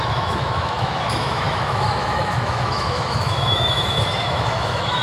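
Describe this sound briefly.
Echoing din of a busy multi-court volleyball hall: indistinct crowd chatter, balls being hit and bouncing, and brief high-pitched squeaks now and then.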